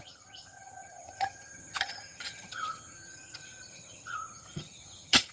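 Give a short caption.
Dry sticks snapping as firewood is broken by hand: about seven sharp cracks at uneven intervals.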